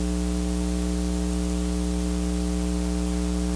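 Low, steady electrical mains hum with a faint hiss underneath.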